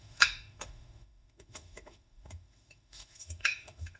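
Sharp metal clinks of a steel wrench against the bolts and plate of a bolt-type puller being set up. One loud clink about half a second in, then scattered lighter ticks and a short cluster of clinks near the end.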